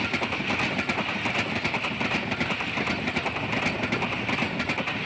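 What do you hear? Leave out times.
Pakistan Railways diesel locomotive's multi-tone horn sounded in several blasts.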